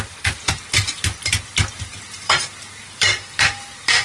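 Chinese cleaver striking a wooden chopping block as ginger is chopped fine. The knocks come about three a second in the first half and are sparser in the second half.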